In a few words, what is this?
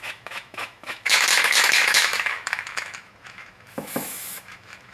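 spray can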